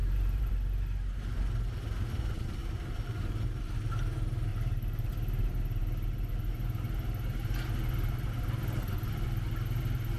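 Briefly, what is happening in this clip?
Motorcycle engine of a sidecar tricycle running steadily while riding, heard from inside the sidecar along with road noise.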